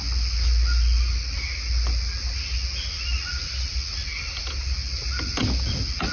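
A few sharp clicks from handling the PCP air rifle: one just after the start and two about half a second apart near the end. Under them run a steady high insect buzz and a low rumble; the rifle is not fired.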